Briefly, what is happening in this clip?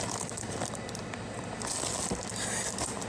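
Foil chip bag crinkling and rustling as it is handled, with scattered sharp clicks.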